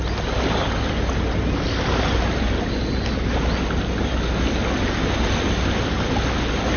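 Steady wind buffeting the microphone, a low rumble over the soft hiss of gentle surf.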